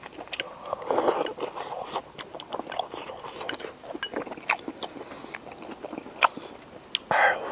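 A person eating from a porcelain bowl with chopsticks: scattered sharp clicks of the chopsticks against the bowl, with chewing and slurping of mouthfuls of boiled pork slices.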